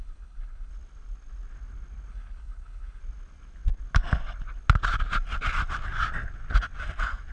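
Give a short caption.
Wind rumbling on a GoPro microphone over calm water.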